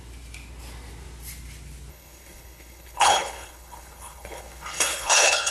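Clear lidded canisters and their lids knocking and clinking on a hard countertop as cotton swabs are packed into them: a sharp clink about three seconds in and another couple of clinks about two seconds later.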